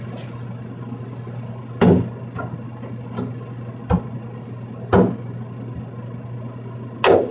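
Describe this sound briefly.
Irregular knocks and thumps against a plastic shower-stall wall as a suction-cup footrest is pressed on and stood on.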